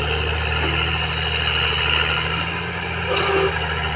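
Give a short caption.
Komatsu PC200 hydraulic excavator's diesel engine running steadily under digging and swinging load, its tone shifting as the hydraulics work.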